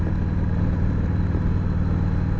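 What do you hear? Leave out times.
Harley-Davidson Sportster's V-twin engine running under way at a steady speed, its note holding one even pitch with no shifts or revs.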